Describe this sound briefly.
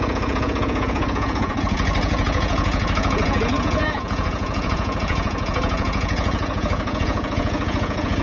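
Swaraj 855 tractor's three-cylinder diesel engine running steadily up close.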